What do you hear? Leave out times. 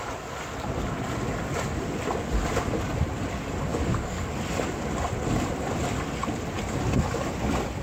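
Wind buffeting the microphone and water washing along a sailboat under way.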